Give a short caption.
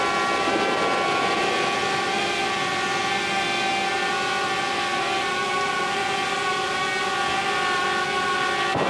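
Multirotor drone's propellers humming steadily: several whining tones that waver slightly in pitch.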